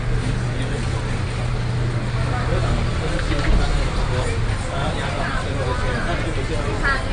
廣州街, Wanhua Dist., Taipei City - SoundWalk